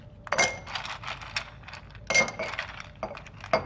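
Ice cubes tipped from a glass bowl into a drinking glass, clinking against the glass and each other in two main runs of clinks, one about half a second in and another past the middle.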